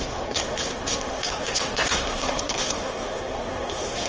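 A deck of oracle cards being shuffled and handled in the hands: a quick run of light, irregular card clicks and flicks that stops a little before three seconds in.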